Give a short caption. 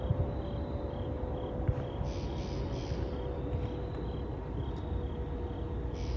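Night insects calling.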